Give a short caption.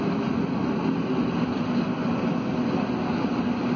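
CAF NS-07 rubber-tyred metro train running through a tunnel, heard from inside the car: a steady loud rumble of the running gear with traction-motor tones.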